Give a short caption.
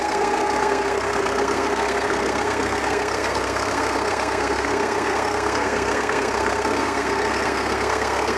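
Valmet farm tractor's diesel engine running steadily while driving along a dirt road, heard loud and close from the driver's seat.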